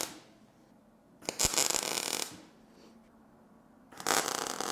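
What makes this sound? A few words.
table saw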